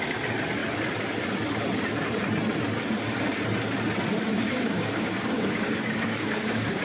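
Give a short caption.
Wet soybean peeling machine running steadily, a continuous mechanical sound with an even high hiss over it.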